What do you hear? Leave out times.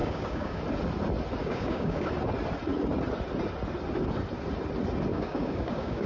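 Vintage steam-railway carriages running along the track at speed, a steady rumble with the clatter of wheels on the rails, heard from an open carriage window.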